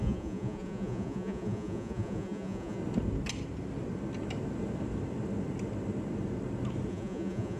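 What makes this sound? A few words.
wrench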